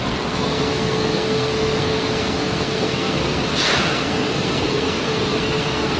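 E5 and E3 series Shinkansen train pulling out of the station, a steady running rumble and hiss with a faint steady hum. A brief falling whoosh comes about three and a half seconds in.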